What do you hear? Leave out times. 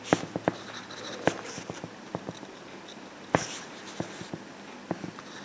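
Irregular small clicks and taps of a nail dotting tool and a wooden bead doll head being handled while dots are painted on, over a faint steady hiss.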